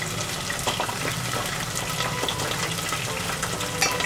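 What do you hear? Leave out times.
Chicken karaage deep-frying in a pot of hot oil: a steady sizzle full of sharp crackles and pops, over a steady low hum.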